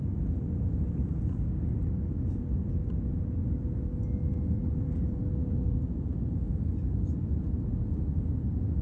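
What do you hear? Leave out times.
Jet airliner landing, heard inside the cabin: a steady engine rumble with a faint hum.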